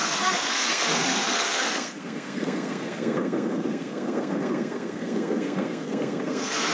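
Fast-flowing floodwater rushing, a steady hiss of moving water. About two seconds in, a cut changes it to a duller, lower wash of storm waves surging over a seawall. The rushing floodwater returns about six and a half seconds in.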